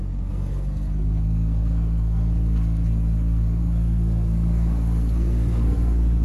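Steady low drone of a car's engine and drivetrain at an even speed, heard from inside the car. It stops abruptly shortly before the end.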